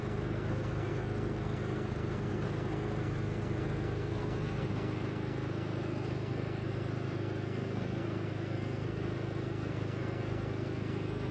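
Engine-driven twin-cylinder air compressor running steadily, pumping air into its tank.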